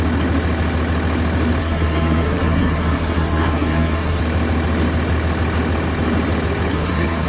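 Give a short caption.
Cummins ISC straight-six diesel of a 1999 NovaBus RTS transit bus, heard from on board, running with a steady low hum.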